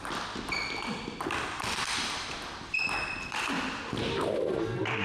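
Table tennis rally: the celluloid ball clicks sharply off the rubber-faced bats and the table top in quick succession, about two hits a second, some with a short ringing ping, echoing in a large sports hall.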